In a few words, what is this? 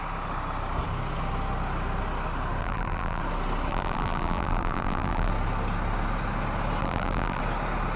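tractor engine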